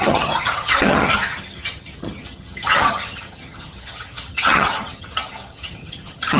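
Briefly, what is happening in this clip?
A hand swishing and stirring water in a plastic basin, mixing bath water.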